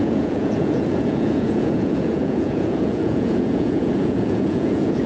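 Steady cabin noise inside an Airbus A320 climbing after takeoff: the even rush of the jet engines and airflow, strongest low in pitch, with no change throughout.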